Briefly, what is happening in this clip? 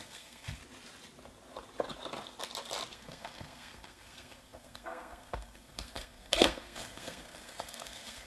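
Plastic shrink-wrap crinkling and tearing as sealed trading-card boxes are unwrapped by hand, with a few sharp clicks and taps now and then as the boxes and foil packs are handled.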